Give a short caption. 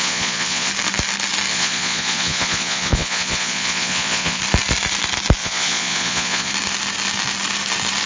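Hobart Handler 140 wire-feed welder running a flux-cored wire bead: the arc's continuous crackling sizzle over a steady low hum.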